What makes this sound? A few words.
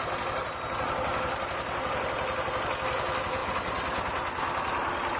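tractor engine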